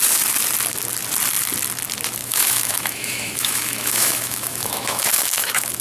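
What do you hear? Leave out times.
Rustling and scraping of hands and a small tool working at a laptop's plastic screen bezel, close to the microphone. The sounds come in uneven bursts.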